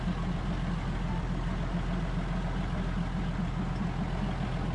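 A large engine idling steadily with a low, even throb.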